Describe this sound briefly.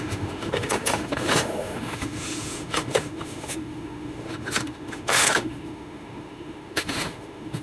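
Handling of an RCA VHS-C camcorder's plastic cassette compartment: a string of separate sharp clicks and knocks as the cassette door is opened and pushed shut.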